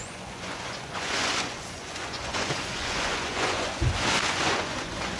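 Nylon inflatable lounge chair rustling and whooshing as it is swung through the air to scoop air into its chambers, in a few swells with the loudest about four seconds in. Wind buffets the microphone with low thumps about three and a half seconds in.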